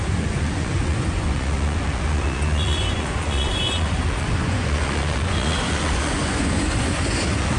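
Steady rumble of road traffic on a wide city avenue, with two short high-pitched chirps about two and a half seconds in.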